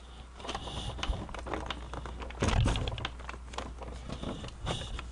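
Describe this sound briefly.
Hands pressing and tapping along an HP Envy laptop's top case, giving scattered knocks and small plastic clicks as its clips are snapped into place.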